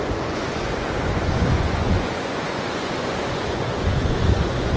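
Strong gusty storm wind blowing through woodland trees, with gusts buffeting the microphone in uneven low rumbles.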